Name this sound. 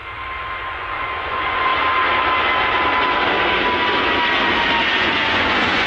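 jet aircraft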